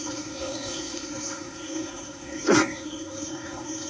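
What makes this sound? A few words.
rustling straw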